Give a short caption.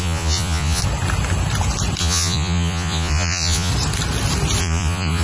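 Long-tailed macaque biting and chewing watermelon: scattered short clicks and crunches over a steady low rumble.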